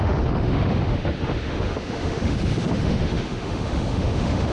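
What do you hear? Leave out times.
Wind buffeting the camera microphone with a low rumble, over ocean surf breaking and washing up the sand, the sound surging and easing.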